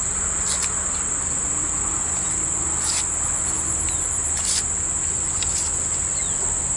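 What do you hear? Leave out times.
Insects droning steadily in a continuous high-pitched whine, with a faster pulsing trill joining above it now and then, and a few scattered light knocks.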